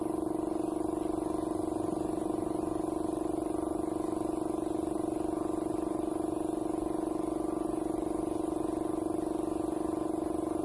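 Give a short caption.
Air compressor running with a steady, even hum while it feeds a paint spray gun, with a constant faint hiss of air.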